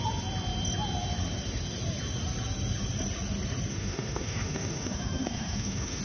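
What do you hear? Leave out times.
Steady high-pitched chorus of insects in the surrounding forest.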